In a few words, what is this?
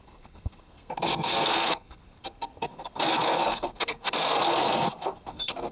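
impact driver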